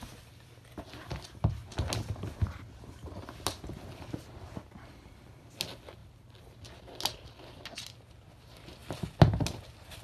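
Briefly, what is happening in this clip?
Hyacinth macaw biting and tugging at plaid fabric slippers: irregular sharp clicks and tearing, crinkling sounds from its beak on the fabric, with a few knocks of the slipper on the wooden floor.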